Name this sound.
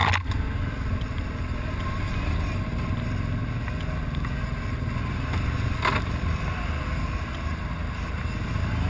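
ATV engine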